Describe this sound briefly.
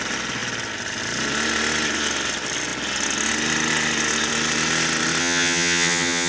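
Small engine of a radio-controlled model airplane running steadily at low speed.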